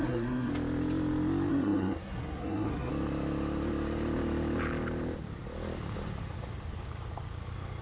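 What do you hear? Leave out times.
Motorcycle engine running under throttle over a rough dirt track.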